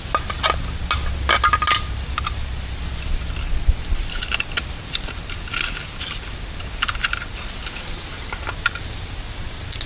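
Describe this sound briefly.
Small clicks and taps from hands handling a small tin and fire-lighting tinder of dried cramp ball fungus and pine resin.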